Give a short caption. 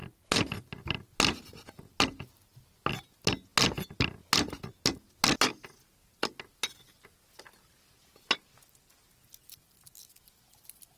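Cleaver chopping on a thick wooden chopping block.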